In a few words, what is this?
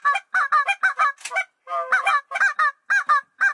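geese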